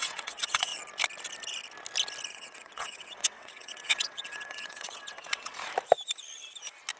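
Scattered light clicks and knocks of hands and tools on a plastic John Deere 10P poly cart as its wheel is taken off for a rim swap, with a faint, thin, steady high tone under them.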